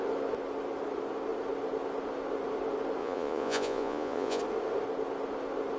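A steady mechanical hum with hiss and a constant low tone, with two brief high clicks about three and a half and four and a half seconds in.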